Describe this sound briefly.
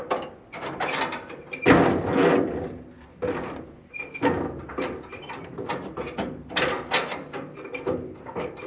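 Allis-Chalmers tractor failing to start on a weak, cold-soaked battery.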